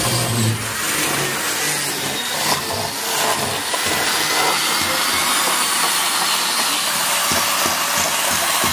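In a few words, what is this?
metalworking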